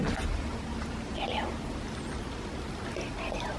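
Soft whispering, with a couple of light clicks near the start.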